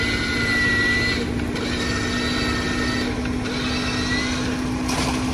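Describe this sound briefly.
Jeep Wrangler off-roading at low speed: a steady low hum runs throughout.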